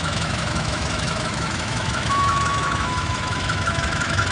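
CC 201 diesel-electric locomotive's engine running with a steady low rumble. A thin high whine comes in about halfway through and steps down in pitch.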